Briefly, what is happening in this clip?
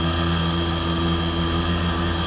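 Snowmobile engine running steadily under load while the sled tows a trail groomer through snow.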